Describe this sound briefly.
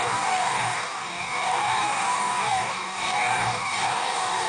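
Small electric hydraulic pump of an RC model Locust 752 skid steer loader whining in short start-stop runs as the boom and bucket move, its pitch shifting from run to run.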